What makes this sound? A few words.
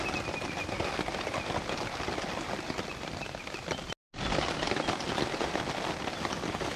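rain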